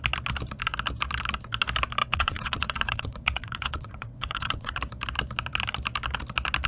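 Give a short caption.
Fast, continuous typing on an HK Gaming GK61 60% mechanical keyboard with Gateron Optical Yellow linear switches and YMDK keycaps.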